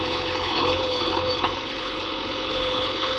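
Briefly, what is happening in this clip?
Diesel engines of a JCB 3DX backhoe loader and a Sonalika tractor running steadily while the backhoe loads soil into the tractor's trolley.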